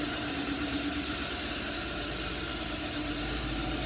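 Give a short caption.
Large diamond-blade concrete saw cutting into a concrete floor, running loud and steady.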